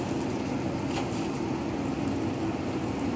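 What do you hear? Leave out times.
Steady low mechanical hum and rumble of kitchen equipment around a vertical shawarma broiler, with a few faint short scrapes as a long knife shaves chicken off the spit.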